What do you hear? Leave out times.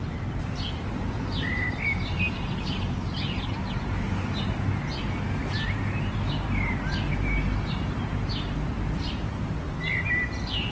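Small birds chirping outdoors.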